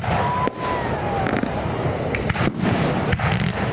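Aerial fireworks bursting: a string of sharp bangs, some in quick pairs, over continuous crackling. A thin whistle slides down in pitch during the first second and a half.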